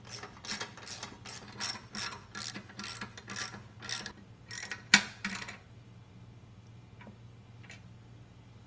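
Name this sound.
ratchet wrench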